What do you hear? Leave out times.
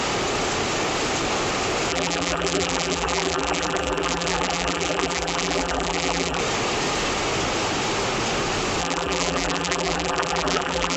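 High-speed rapier jacquard loom running: a loud, steady, dense mechanical clatter with no let-up.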